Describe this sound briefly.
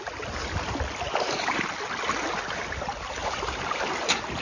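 Boots splashing through shallow water and crunching on gravel in an uneven, continuous stream of small splashes and scuffs.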